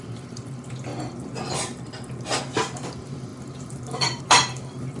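Kitchen tap running into the sink while glasses are rinsed by hand, with a handful of sharp glass clinks. The loudest clink comes about four and a half seconds in.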